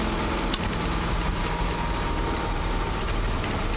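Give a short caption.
A 1962 Cadillac's 390 V8 cruising, heard from inside the cabin as a steady engine drone with road noise.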